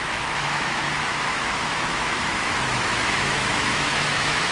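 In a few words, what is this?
stream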